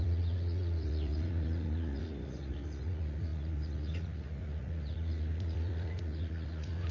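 Many small birds chirping in quick, high, short calls over a steady low motor hum. The hum grows fainter about two seconds in.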